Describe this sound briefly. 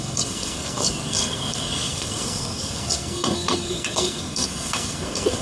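Metal ladle scraping and knocking against a large wok as shredded cabbage, carrot and capsicum are stir-fried, over a steady sizzle. There are repeated clicks of metal on metal throughout.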